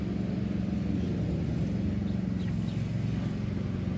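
An engine running steadily, a low even hum that does not rise or fall.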